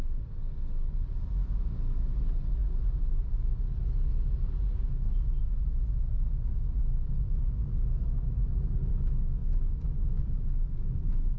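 Steady low rumble of a Suzuki Ertiga's engine and tyres, heard inside the cabin as the car pulls away and drives on.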